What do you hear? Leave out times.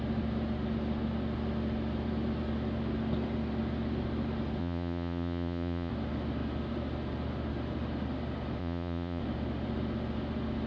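Steady mechanical hum of commercial kitchen equipment, a motor or fan running with a constant low tone.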